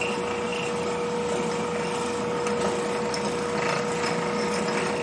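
Wood lathe running with a steady hum while a drill bit in a tailstock drill chuck bores into the spinning wood, fed in by turning the tailstock handwheel.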